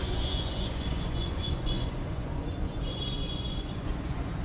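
Road traffic noise: a steady low rumble of passing vehicles, with a faint high-pitched tone near the start and again about three seconds in.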